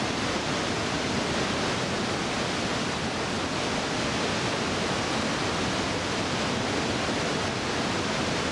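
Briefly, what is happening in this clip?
Glacier-fed waterfall rushing through an enclosed rock gorge inside the mountain.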